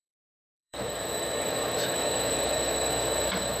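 Electric motor on a Siemens SINAMICS G120X variable frequency drive demo rig running steadily. It makes a fan-like whooshing noise with a thin, steady high whine that is typical of the drive's switching. The sound starts suddenly about a second in, with a couple of faint ticks.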